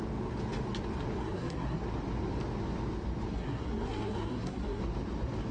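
Steady low rumble inside the cabin of a Boeing 737 MAX 8 rolling out after landing: its wheels on the pavement and its CFM LEAP-1B engines at idle, with a few light cabin rattles. The jet is slowing and turning off the runway.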